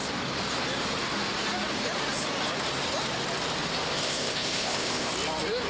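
Steady street traffic noise from passing cars, with indistinct voices of people talking nearby.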